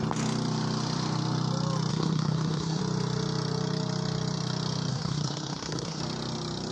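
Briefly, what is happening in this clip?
Small engine of a motorized outrigger boat running steadily as it passes offshore, an even low engine note with little change in speed.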